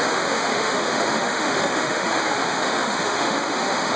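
A rocky creek rushing over stones in small cascades: a steady, even rush of water.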